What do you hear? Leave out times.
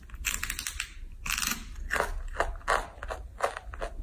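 A baby monkey biting and chewing dried red jujubes close to the microphone: an irregular run of small clicks.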